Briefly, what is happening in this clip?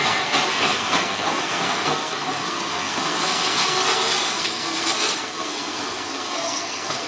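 Tosaden streetcar running along street track toward the camera with a steady rumble. It gives several short, high squeals from its steel wheels and brakes as it slows.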